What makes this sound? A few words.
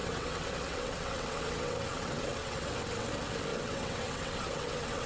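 reciprocating saw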